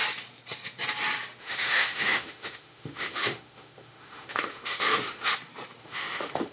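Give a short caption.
Block of styrofoam rubbing and scraping against a turntable's plastic plinth as it is pressed on and handled, with scattered light knocks.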